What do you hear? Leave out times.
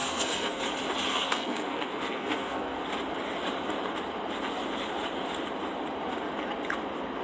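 Close-up chewing of a mouthful of roasted vegetable sandwich.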